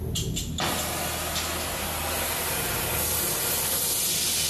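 Oxy-fuel cutting torch being lit: a sharp pop just under a second in, then the steady loud hiss of its gas and flame jet.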